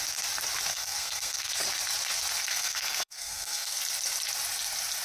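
Onions frying in hot oil for a tadka: a steady sizzle full of small crackles and pops, which cuts out for an instant a little over two and a half seconds in and then goes on.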